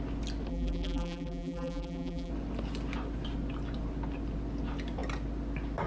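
Paper wrapper of a sandwich crinkling and rustling as it is handled, with scattered small clicks. One sharp knock about five and a half seconds in, the loudest sound, against a faint steady hum.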